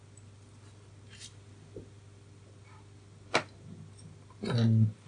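Light clicks and taps of a printed circuit board and its resistor leads being handled and set down on a paper towel, with one sharp click a little past the middle. A brief voiced murmur near the end, over a faint steady low hum.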